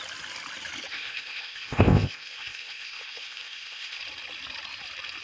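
Water trickling steadily through a channel cut in a mud bank, with one short, low thump about two seconds in.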